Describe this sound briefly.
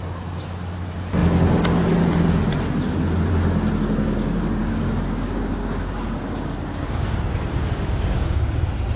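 Crickets and other night insects trilling steadily.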